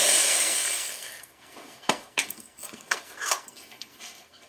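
Corded drill with a countersink bit cutting into a wooden cabinet face frame, winding down and stopping within the first second or so. A few light clicks and knocks follow as the drill and bit are handled.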